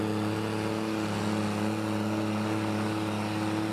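Farm tractor's diesel engine running hard and steady under load as it drags a tractor-pulling weight sled, its pitch holding level throughout.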